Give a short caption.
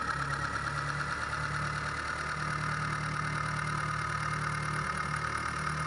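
Tractor engine running steadily.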